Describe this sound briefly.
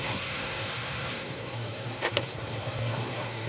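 Kitchen tap running steadily into the sink.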